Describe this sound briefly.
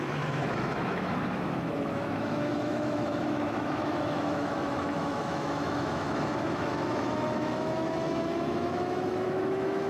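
Four-wheel-drive vehicle engines revving under load on a muddy off-road course, the engine pitch rising and falling over and over.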